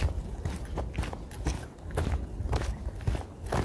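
Sneakers stepping on a gravel trail, at about two steps a second.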